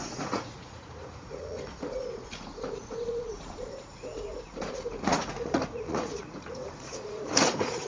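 A pigeon cooing, a long run of short, low hoots repeated one after another. A few sharp knocks come in about five seconds in and again near the end.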